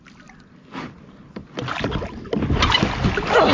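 Chinook salmon thrashing in the water as it is scooped into a landing net beside a kayak, a loud splashing that starts about one and a half seconds in and grows toward the end.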